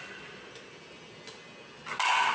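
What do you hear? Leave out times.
Toy tongs and a toy saucepan clattering.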